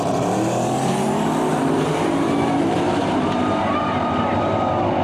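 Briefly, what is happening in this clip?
Drag-racing street cars launching and running at full throttle.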